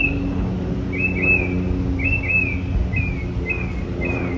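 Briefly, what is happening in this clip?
Songbirds singing: quick runs of high chirps.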